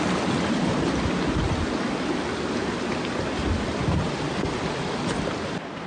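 Steady rushing hiss of running water, slowly growing fainter, with a couple of small clicks; near the end the upper part of the hiss drops away suddenly.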